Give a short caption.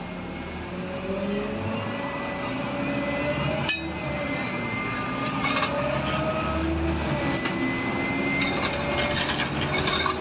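Scania N230UD double-decker bus heard from on board, its five-cylinder diesel and transmission note rising in several steps as it accelerates and changes up.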